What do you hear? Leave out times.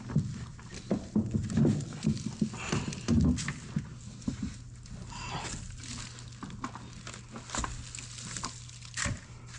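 Handfuls of dry straw and dirt being pulled out of a skid loader's frame by hand and dropped into a bucket.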